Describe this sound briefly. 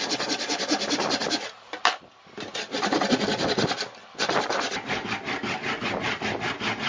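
Handsaw crosscutting a block of chengal, a very hard wood.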